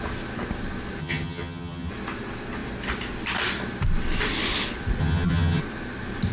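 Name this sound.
computer mouse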